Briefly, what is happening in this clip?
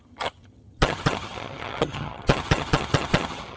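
Handgun shots fired in three quick strings of several rounds each, with echo trailing each string.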